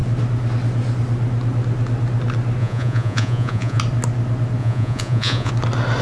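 Small sharp plastic clicks and taps as a micro SD card is pushed into a dashcam's slot and the unit is handled, coming mostly in the second half. They sit over a steady low hum.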